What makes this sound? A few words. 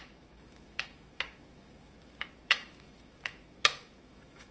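rolling pin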